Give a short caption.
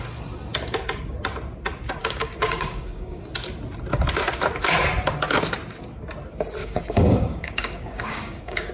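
Plastic toy sniper rifle being handled and loaded with a BB: an irregular run of plastic clicks, rattles and knocks.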